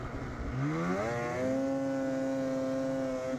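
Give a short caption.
Polaris Matryx Assault 146 snowmobile's 850 Patriot two-stroke engine revving hard under full throttle for a wheelie.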